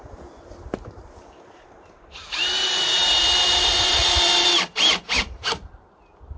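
Cordless drill working into a wooden post: one steady run of about two and a half seconds, then three short bursts of the trigger.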